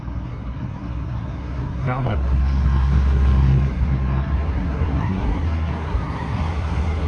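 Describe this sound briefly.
Cars driving slowly past one after another, engines running, with people talking in the background.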